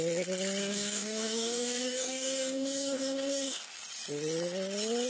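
A person making a buzzing engine noise with the voice for a toy JCB loader being pushed along. The hum climbs slowly in pitch, breaks off for a breath about three and a half seconds in, then starts again, rises and drops away near the end.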